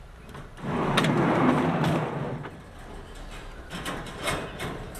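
A wire dog crate with piglets inside scraped across a pickup's plastic bed liner for about two seconds, then a few metallic clicks and rattles as the crate's wire door latch is worked.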